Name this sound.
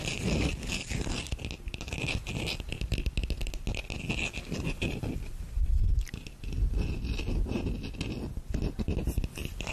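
bowl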